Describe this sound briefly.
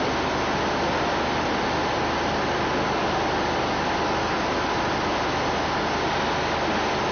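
Loud, steady industrial machinery noise with a low hum underneath, unbroken throughout.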